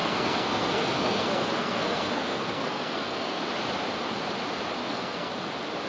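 Turbulent whitewater of the Rogue River churning and boiling through a narrow rock gorge, heard close from a boat on the current: a loud, steady rush.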